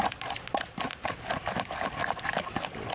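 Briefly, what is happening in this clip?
Wooden spoon and pestle knocking against a wooden mortar.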